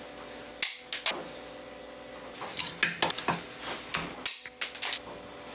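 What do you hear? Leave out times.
Irregular sharp metallic clicks and snaps from pliers working stainless steel leader wire as it is twisted into a lure's wire eye.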